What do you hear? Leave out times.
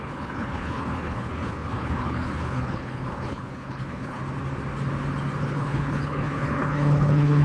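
Jet airliner engines running as aircraft taxi.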